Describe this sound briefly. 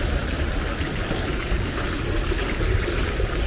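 Steady splashing of small garden fountains, over a low, unsteady rumble.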